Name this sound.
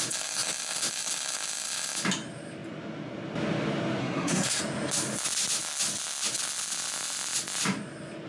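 MIG welder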